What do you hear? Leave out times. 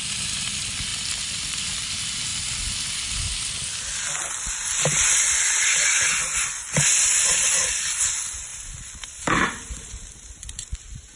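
T-bone steak sizzling on a very hot cast-iron griddle over a charcoal and oak fire.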